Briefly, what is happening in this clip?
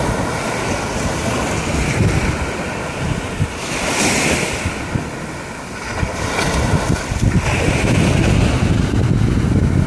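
Small waves lapping and washing up a sandy shore.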